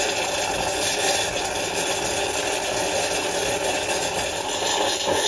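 Casabrews 3700Pro espresso machine's automatic milk frother steaming and frothing milk: a steady hiss with a machine hum that dies away near the end as the frothing cycle finishes.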